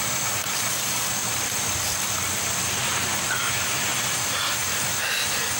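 Steady outdoor ambience with an even, high-pitched insect chorus. A sharp click comes a little under a second in and a fainter one about a second later.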